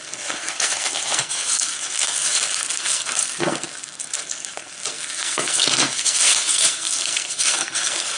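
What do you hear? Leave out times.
Tissue paper being unfolded and handled, crinkling and rustling in irregular crackles that come louder in patches.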